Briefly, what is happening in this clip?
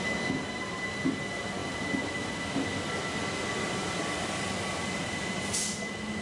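A Southeastern Electrostar electric multiple unit moving along the platform, with a steady high-pitched whine and wheels clicking over rail joints now and then.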